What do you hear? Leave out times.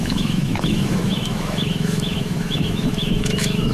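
A male lion growling low as he mounts a lioness to mate.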